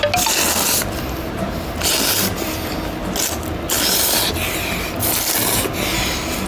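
A person slurping ramen noodles hard and fast: about six long, noisy slurps, roughly one a second.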